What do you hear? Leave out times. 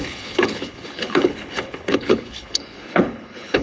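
A run of irregular knocks and taps, about fifteen, unevenly spaced: parts and tools being handled and test-fitted by hand while a throttle pedal bracket is mocked up.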